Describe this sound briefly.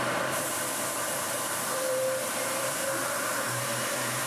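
Haas VF-5 vertical machining center running its spindle with no cut, a steady machine hum under a loud hiss of coolant spraying from the nozzles.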